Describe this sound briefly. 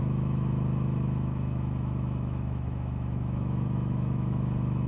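Triumph Speed Twin's parallel-twin engine accelerating through the gears.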